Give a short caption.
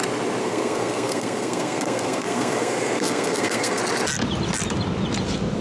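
Hand tools clicking and tapping as screws are driven back into the underside of a car's plastic front bumper, over a steady hum.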